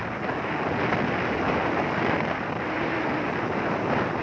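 Wind rushing and buffeting over a phone's microphone while riding in the open on a moving vehicle, with the ride's road noise mixed in.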